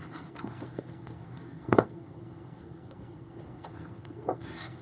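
Cardstock being handled on a worktable: a few light ticks and rustles, with one sharper tap about two seconds in.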